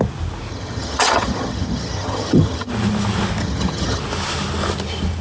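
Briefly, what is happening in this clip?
Handling of paint supplies over a canvas: about a dozen irregular sharp clicks and knocks.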